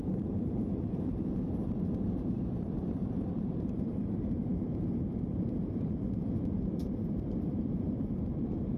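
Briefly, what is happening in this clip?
Jet airliner cabin noise during the climb after takeoff: a steady, low-pitched rush of engines and airflow with no change in pitch.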